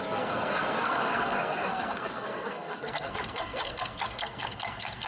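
Studio audience laughing, dying away about two and a half seconds in. Then a mechanical dial kitchen timer clicking rapidly and evenly, about six clicks a second.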